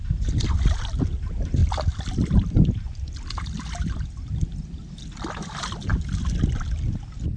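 Water splashing and sloshing in two spells as a plucked chicken is swished and rinsed by hand in shallow muddy water.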